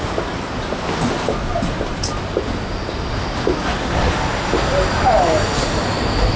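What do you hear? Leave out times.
City street ambience.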